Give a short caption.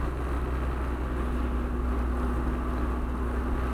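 Car interior noise while driving: a steady low rumble of engine and tyres on the road, heard inside the cabin, with a few faint steady hums above it.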